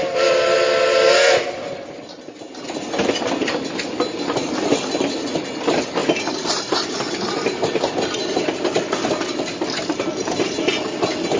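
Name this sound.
steam train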